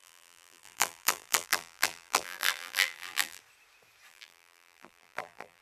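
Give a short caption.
Hammer driving nails into rough wooden slab boards.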